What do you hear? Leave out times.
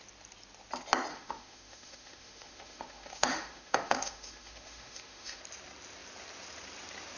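Lop-eared rabbit eating chopped kale quickly: a fast, steady stream of small crisp chewing clicks.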